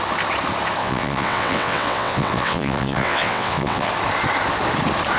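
Hoofbeats of a cantering horse on a sand arena surface: dull, irregular thuds that become clearer from about one and a half seconds in as the horse comes closer.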